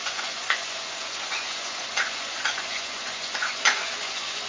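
Mustard oil sizzling steadily in a non-stick kadai with cumin seeds, bay leaves, dry chilli and chopped tomato frying in it. Sharp crackles pop out of the hiss roughly once a second.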